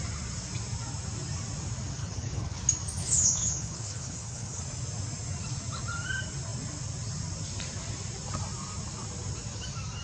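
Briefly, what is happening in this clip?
Outdoor tree-canopy ambience.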